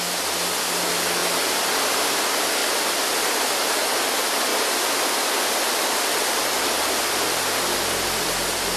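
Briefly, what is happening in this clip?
Shower running: a handheld shower head spraying water in a steady, even hiss.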